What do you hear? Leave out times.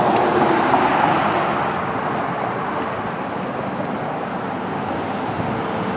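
Street traffic.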